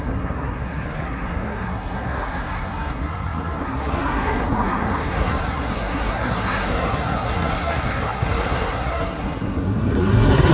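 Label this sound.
jet engine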